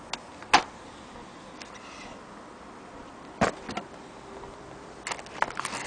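Scattered clicks and knocks of small plastic and metal parts being handled: the sewing machine's plug and cord, then metal sewing-machine attachments clinking. There are two sharp knocks, about half a second in and about three seconds in, and a quick run of small clicks near the end.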